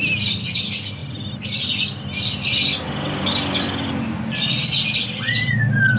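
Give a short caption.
Nestling pittas begging to be fed.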